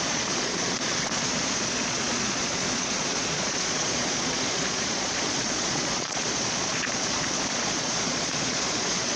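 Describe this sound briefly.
A shallow river rushing over rocks: a steady hiss of running water, with a few short ticks scattered through it.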